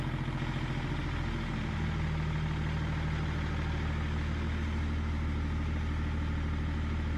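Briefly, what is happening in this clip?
BMW E39 530d's 3.0-litre M57 straight-six diesel starting.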